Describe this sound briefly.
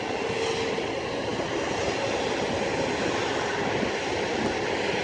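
Airbus A330's twin jet engines running at low taxi thrust as the airliner rolls along and turns onto the runway, a steady whining roar.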